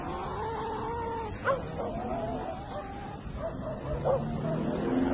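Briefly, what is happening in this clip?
A dog whining in drawn-out, rising and falling cries.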